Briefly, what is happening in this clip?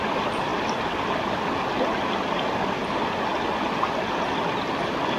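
Forest stream flowing, a steady rush and babble of water over stones.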